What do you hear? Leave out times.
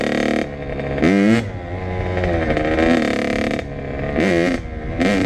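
Kawasaki KX100 two-stroke dirt bike engine under way, its pitch climbing and dropping back over and over as the throttle is opened and shut.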